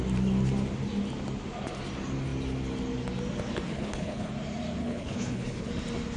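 A vehicle engine running, its pitch wavering up and down, over a steady hiss, with a couple of sharp clicks about four seconds in.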